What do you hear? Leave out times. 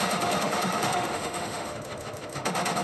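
Bridgeport milling machine's end mill cutting around the scalloped, drilled-out hole in a steel flange plate, taking off the leftover ridges.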